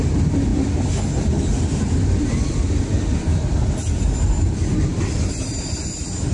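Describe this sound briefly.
A train's cars rolling past: a steady rumble of steel wheels on rail, with scattered clicks and brief high-pitched wheel squeals.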